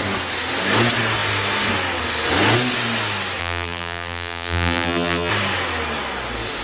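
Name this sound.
car engine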